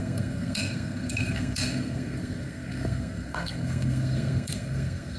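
Chopsticks tapping and clicking against a ceramic noodle bowl: several sharp taps with a brief ring, the loudest about one and two seconds in, over a low steady hum.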